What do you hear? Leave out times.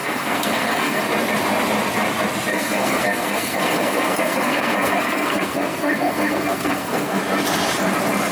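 Historic Cöpenick tramcar Tw 10 passing on depot tracks.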